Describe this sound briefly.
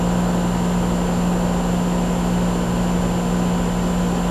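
Outdoor heat pump condensing unit running with a steady low hum from its compressor and fan.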